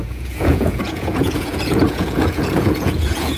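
A hollow plastic ride-on toy car (a Little Tikes Cozy Coupe) being pushed along by hand over the ground, its body and plastic wheels rattling and knocking irregularly, with sharper knocks about two seconds in and just before the end.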